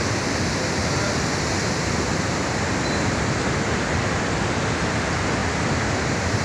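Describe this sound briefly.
Chitrakote Falls on the Indravati River, a wide waterfall swollen with muddy floodwater, running in full flow: a steady, unbroken rush of falling water.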